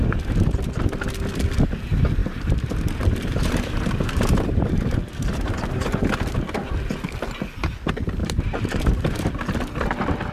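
Mountain bike riding fast down a dirt singletrack: knobby tyres on loose dirt and the bike rattling and clattering over bumps, with wind rushing over the helmet-mounted camera's microphone.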